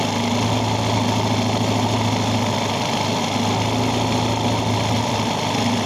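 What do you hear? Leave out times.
Sewing machine running steadily, stitching freehand embroidery through fabric stretched in a hoop, with a constant low hum.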